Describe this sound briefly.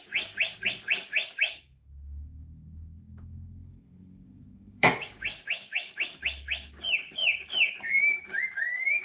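Sound-activated electric toy bird playing recorded birdsong through its small speaker.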